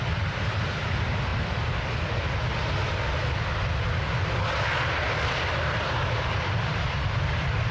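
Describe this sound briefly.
Twin jet engines of an Airbus A330 at take-off thrust during the take-off roll: a loud, steady rumble with a broad hiss on top.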